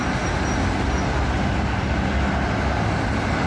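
Steady road traffic noise of cars passing on a busy multi-lane road, an even rumble with no single event standing out.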